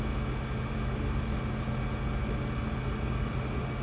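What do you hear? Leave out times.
Fire engine's diesel engine running steadily to drive its water pump while hoses are charged: a constant low drone with a steady hum.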